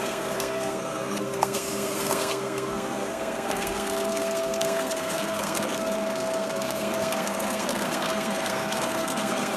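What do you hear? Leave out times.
Water running steadily through a small Dream Mat mini-cell reduction sluice, with a steady hum under the flow.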